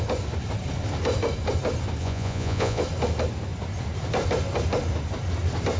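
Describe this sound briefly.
Wagons of a long Babaranjang coal train rolling past, their wheels clacking over the rail joints in a steady repeating rhythm over a continuous low rumble.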